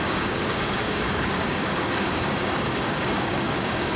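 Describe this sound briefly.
Steel wheels of a unit coal train's open-top coal cars rolling past at speed on the rails. A loud, steady rumble and rattle with no let-up.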